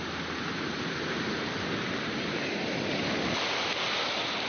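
Surf washing over a pebble beach: a steady rush of waves, swelling a little about three seconds in.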